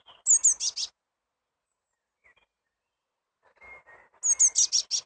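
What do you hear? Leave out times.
Blue tits calling.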